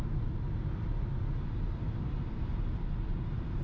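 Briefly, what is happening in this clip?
Steady road noise inside a BMW's cabin at motorway cruising speed: tyre and wind noise over a low drone, unchanging throughout.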